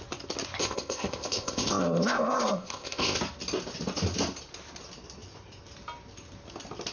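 Toy poodle's claws clicking quickly on a hard, glossy floor as it runs. A dog gives a short whine about two seconds in.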